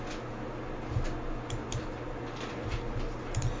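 A few scattered computer mouse clicks over a faint steady low hum.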